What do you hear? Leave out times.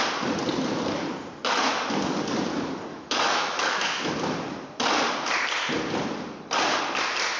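Broomsticks struck in rhythm on a wooden stage floor by a group of percussionists.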